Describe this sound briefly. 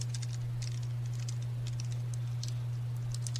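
Typing on a computer keyboard.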